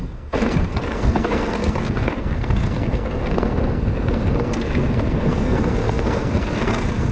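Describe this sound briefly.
Strong wind buffeting the microphone as a mountain bike rolls along dirt singletrack, a loud, even low rumble mixed with tyre and trail noise.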